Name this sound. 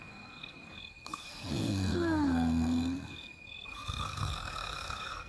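crickets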